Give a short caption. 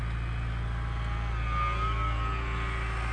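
A ride-on lawn tractor's engine running steadily while mowing, loud and low. Over it.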